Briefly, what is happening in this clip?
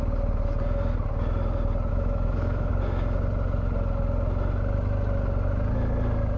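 BMW R 1250 GS Rallye's boxer-twin engine running steadily as the motorcycle rides slowly along a boggy dirt track on road tyres, with a few short clicks and knocks scattered through.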